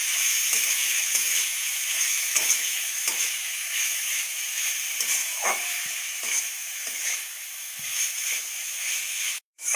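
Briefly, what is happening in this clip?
Grated coconut being lightly fried in hot ghee in an aluminium kadai: a steady high sizzle, with a metal spatula scraping and tapping against the pan as it is stirred.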